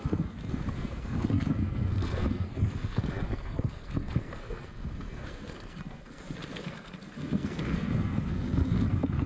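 Strong gusty wind buffeting the microphone, a loud low rumble that eases off for a moment about two-thirds through and then picks up again.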